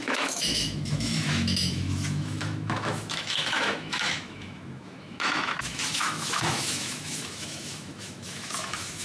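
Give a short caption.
Dishes and utensils being handled: a string of short clinks and knocks.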